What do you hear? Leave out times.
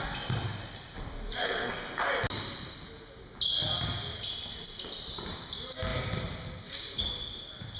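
Basketball game on a hardwood gym court: the ball bouncing repeatedly, with indistinct players' voices echoing in the large hall.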